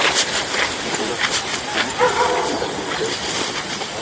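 Outdoor background noise with a short animal call about two seconds in.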